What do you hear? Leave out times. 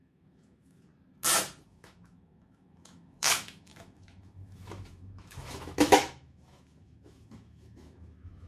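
Packaging being handled and unwrapped: irregular rustling and crinkling, broken by several short, sharp crackles or rips.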